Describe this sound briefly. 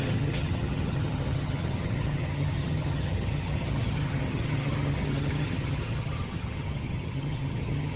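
Road traffic.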